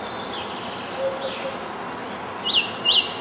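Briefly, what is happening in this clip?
Forest birdsong.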